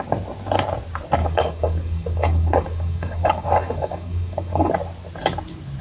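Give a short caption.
Small plastic clicks and taps as a hand handles a G.I. Joe action figure and stands it on a desktop, over a low steady hum.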